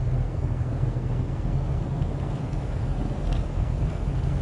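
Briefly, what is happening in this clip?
Soft-cloth tunnel car wash heard from inside a cargo van's cabin: water spray and foam beating on the glass while cloth brushes scrub across the windshield, over a steady low hum of machinery.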